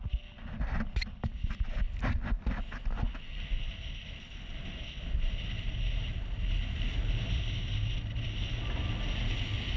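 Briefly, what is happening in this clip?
Water rushing and splashing along a sailboat's hull with wind on the microphone.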